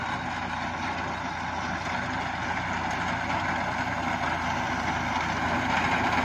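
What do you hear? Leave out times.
Tractor engine running steadily as its front-mounted reaper cuts standing wheat, getting louder as the machine comes closer.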